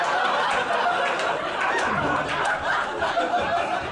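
Audience laughing at a roast joke, a loud, sustained wave of laughter and chuckles from the crowd.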